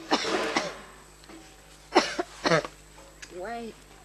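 A person coughing in two bouts of rough coughs, the first about a third of a second in and the second about two seconds in, followed by a short spoken word near the end.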